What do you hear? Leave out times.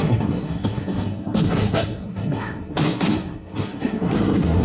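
Wheels of a London Underground 1995 Stock train clattering over rail joints and pointwork, heard from inside the carriage: an irregular run of sharp knocks over a low running rumble.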